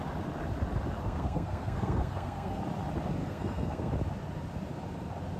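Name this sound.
tracked carrier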